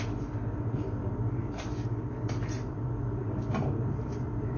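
Metal utensil scraping and tapping in a frying pan of shredded potato and onion, a few short strokes spread through, over a steady low hum.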